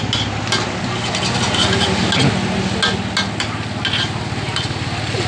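Minced duck being stir-fried in a wok over a gas burner: a spatula clinks and scrapes against the pan many times at an uneven pace, over a steady low hum.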